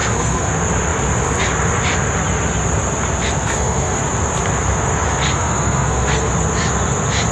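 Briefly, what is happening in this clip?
Steady high-pitched insect chorus, a continuous shrill chirring that does not let up, over a faint low rumble with a few soft ticks.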